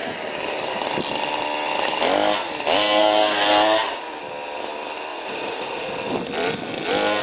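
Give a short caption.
Small two-stroke engine of a Shengqi Baja RC buggy being driven, revving up and down over and over, its pitch rising and falling with the throttle.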